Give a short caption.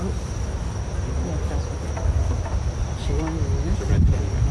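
Outdoor ambience of insects keeping up a steady high-pitched drone over low wind rumble.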